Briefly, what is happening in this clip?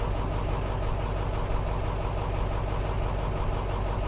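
Vehicle engine running steadily at an even speed with a rapid firing beat.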